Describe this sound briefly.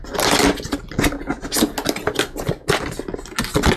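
Cardboard retail box being opened and its contents slid out: irregular scrapes, rustles and taps of cardboard on cardboard.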